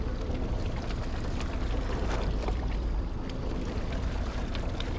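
Fishing boat at sea: a steady low rumble from the boat's engine and wind on the microphone, with a few faint clicks.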